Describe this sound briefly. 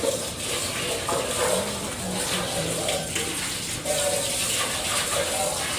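A three-month-old Barbary dove (puter pelung) cooing.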